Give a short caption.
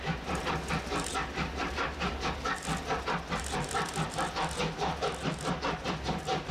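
A steam locomotive working hard under load as it approaches, its exhaust beating in a fast, even rhythm, with steam hissing from the open cylinder drain cocks.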